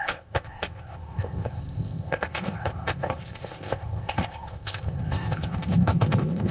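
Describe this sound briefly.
A bolo knife striking and splitting a bamboo stick: a long run of sharp, irregular knocks.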